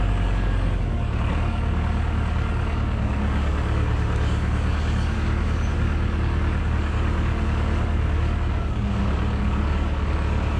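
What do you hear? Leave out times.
Diesel engines of heavy equipment running steadily, with the revs shifting now and then.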